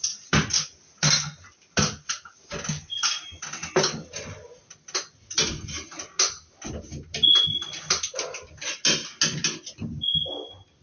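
Irregular clicks and knocks of a screwdriver and hands working on a sheet-metal fluorescent light fixture. Three short high-pitched beeps come through, a few seconds apart.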